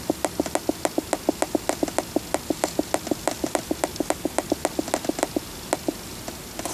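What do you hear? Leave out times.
Keypad buttons on an Autel MaxiDiag Elite MD702 handheld scan tool clicking as its menus are scrolled. There are a few scattered presses.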